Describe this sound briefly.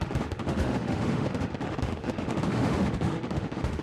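Fireworks display barrage.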